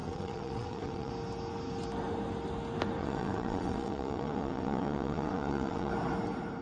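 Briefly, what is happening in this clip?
DC fast charger running as a charging session starts.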